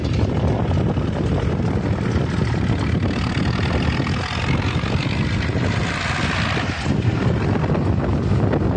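Zetor tractor's diesel engine running steadily as it tows a rotary hay tedder, passing close by in the second half.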